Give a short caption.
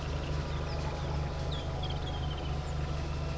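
Outdoor bush ambience in edited segments: birds chirping over a steady low hum.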